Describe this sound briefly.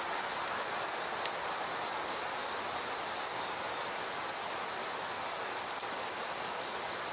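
Steady high-pitched chorus of singing insects, with a few faint clicks scattered through it.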